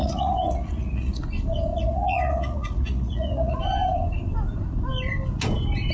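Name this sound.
dove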